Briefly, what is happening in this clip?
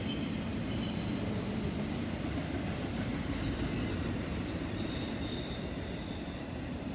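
Double-stack intermodal freight train's well cars rolling past on a curve: a steady rumble of wheels on rail.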